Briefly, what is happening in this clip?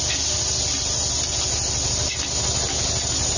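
Spatula stirring and scraping sliced shallots, tomatoes and chilies sautéing in an aluminium pot, with scattered clicks against the pot and a light sizzle, over the steady low drone of the fishing boat's engine.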